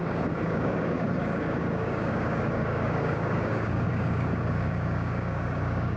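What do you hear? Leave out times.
Narrowboat diesel engines running at a steady low, even hum.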